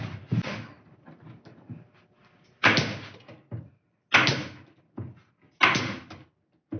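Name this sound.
nail gun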